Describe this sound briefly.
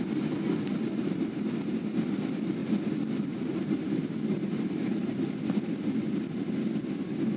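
Airliner cabin noise on final approach and landing: jet engines and rushing air heard from a window seat as a steady, even low noise.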